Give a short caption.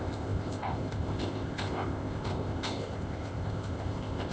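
Freight train of open gondola wagons rolling past: a steady low rumble with many irregular clicks and knocks from the wheels on the track.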